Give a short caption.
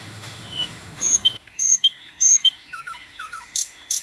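Small birds chirping, a string of short high calls.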